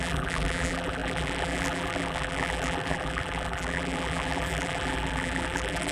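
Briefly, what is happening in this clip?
Yanmar excavator's diesel engine running steadily, with a few steady tones.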